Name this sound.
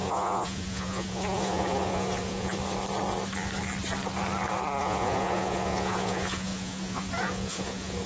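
puppy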